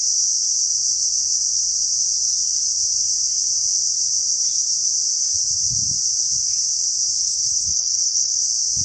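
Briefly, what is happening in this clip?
Dense, steady, high-pitched insect chorus, unbroken throughout.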